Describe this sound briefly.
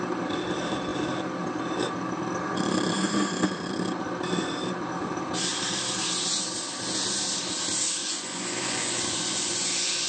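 Wood lathe running with a steady hum while a hand-held turning tool scrapes and cuts the spinning wooden cup, with a continuous rasping of steel on wood.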